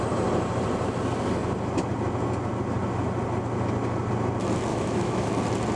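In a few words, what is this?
truck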